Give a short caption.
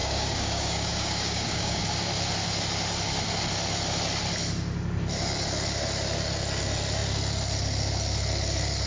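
Steady machinery noise with a strong low hum and no break.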